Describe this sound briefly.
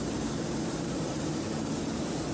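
Gravity-feed paint spray gun hissing as it sprays, cutting in and out as the trigger is pulled and released.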